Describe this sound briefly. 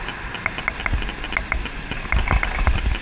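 Mountain bike rattling over brick paving: irregular sharp clicks and clatter as the bike and camera mount jolt over the joints, over a low rumble.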